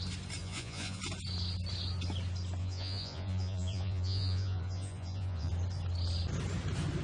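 Short high bird chirps repeating every second or so over a steady low hum; near the end a rougher, noisier sound takes over.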